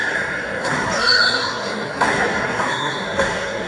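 Badminton shoes squeaking on a sports-hall floor, with three sharp racket-on-shuttlecock hits about a second apart, echoing in the large hall.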